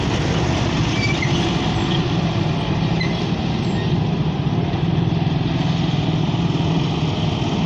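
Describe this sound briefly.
Diesel tractor engines running steadily under load as tractors pull heavily loaded sugarcane trolleys along the road.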